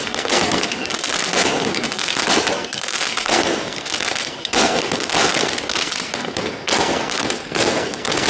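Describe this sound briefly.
A 32-shot consumer firework cake, the “Dead Man's Chest” (Сундук Мертвеца), firing its shots in quick succession. Launches and bursts follow one another with barely a pause.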